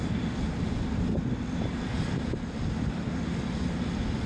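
Small fixed-wing drone's propeller engine running steadily in flight, with a few faint clicks about one and a half to two and a half seconds in.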